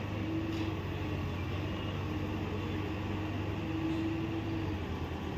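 Komatsu PC85 excavator's diesel engine running steadily close by, with a higher whine coming and going a few times as the arm and grab attachment move.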